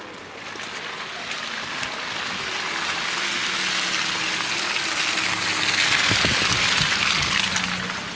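A vehicle passing on a wet, snowy street: tyre hiss swells over several seconds, is loudest about six and a half seconds in, then fades, with a low engine hum beneath.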